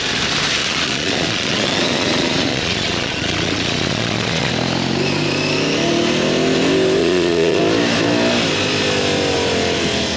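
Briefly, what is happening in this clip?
Twin-cylinder adventure motorcycle engine under way off-road, its revs rising and falling again and again with the throttle and gear changes.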